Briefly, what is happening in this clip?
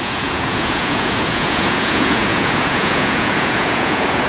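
Wind rumbling on the microphone.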